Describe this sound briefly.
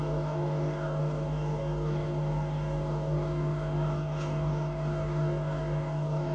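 Steady electrical hum with many evenly spaced overtones, unchanging throughout.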